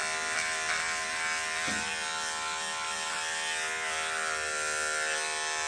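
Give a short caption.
Electric beard trimmer buzzing steadily as it shaves loose fibres off a sock, with a few faint clicks now and then.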